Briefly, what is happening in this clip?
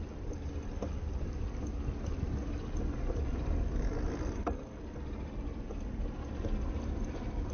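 Steady low rumble of a bicycle rolling along a wooden boardwalk, with wind on the bike-mounted microphone and scattered light clicks and rattles from the ride.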